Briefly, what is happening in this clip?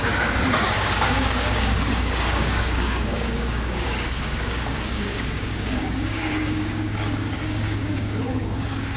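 Service workshop ambience.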